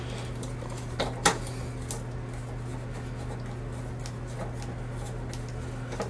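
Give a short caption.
Nut driver unscrewing a small motor-mount bolt on a refrigerator's condenser fan bracket: a few scattered light metallic clicks and scrapes over a steady low hum.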